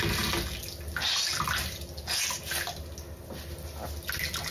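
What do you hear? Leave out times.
A large wet sponge squeezed and worked in soapy water, squelching and sloshing.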